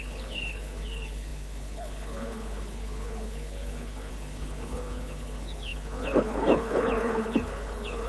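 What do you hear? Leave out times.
Honeybees buzzing around an open wooden beehive, the buzz swelling and fading, with short high chirps in a few small runs.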